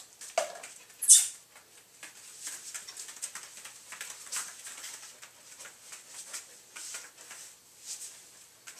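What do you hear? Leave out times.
Scattered clicks, knocks and rustles of a dog and its handler moving about on foam floor mats during a training session.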